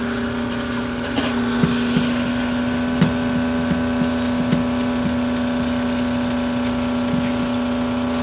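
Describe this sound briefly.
A silicone spatula stirring scrambled eggs in a skillet, with scattered light taps and scrapes against the pan. Under it a steady electric hum from an appliance runs throughout.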